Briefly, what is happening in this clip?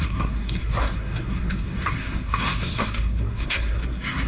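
Irregular light metallic clicks and clinks of hand tools working on a motorcycle spark plug.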